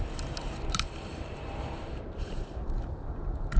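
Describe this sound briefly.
Footsteps in dry leaves and twigs: scattered sharp crackles and snaps.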